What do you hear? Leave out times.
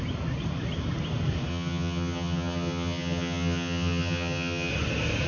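A steady engine drone.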